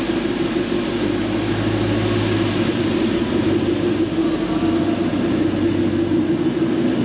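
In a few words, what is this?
car engine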